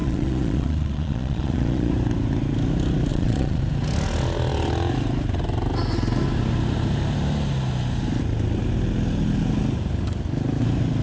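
GR2 Optimum enduro motorcycle's engine running while riding, its pitch rising and falling with the throttle. Two short bursts of hiss come about four and six seconds in.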